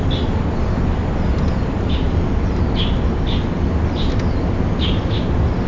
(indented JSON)
{
  "title": "富世村, Sioulin Township - Small village",
  "date": "2014-08-27 12:49:00",
  "description": "In the woods, Cicadas sound, Birdsong sound, The weather is very hot, Small village, Noise from nearby factories\nZoom H2n MS+XY",
  "latitude": "24.14",
  "longitude": "121.64",
  "altitude": "40",
  "timezone": "Asia/Taipei"
}